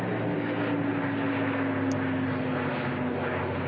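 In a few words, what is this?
turboprop aircraft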